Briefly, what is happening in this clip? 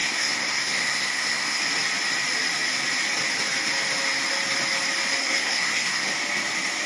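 Large log band saw running steadily with a high whine as its blade cuts lengthwise through a big log.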